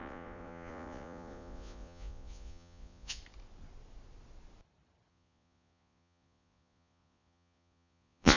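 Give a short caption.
1842 Springfield .69-calibre smoothbore musket firing.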